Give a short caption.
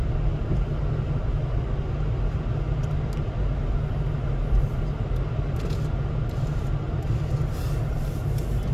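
Steady low rumble of a car's engine and tyres, heard from inside the cabin as it drives slowly over snow.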